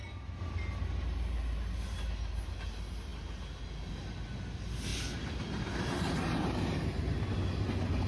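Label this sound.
freight train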